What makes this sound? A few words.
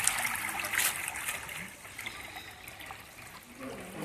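stream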